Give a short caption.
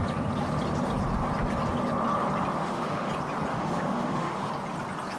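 Small tiered garden fountain trickling and splashing steadily.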